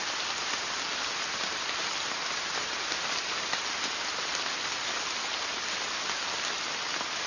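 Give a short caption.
Steady rain falling on leaves: an even hiss with scattered ticks of single drops.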